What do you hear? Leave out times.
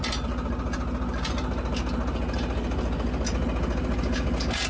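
Farmtrac 60 tractor's diesel engine running steadily under load while pulling a steel field cultivator.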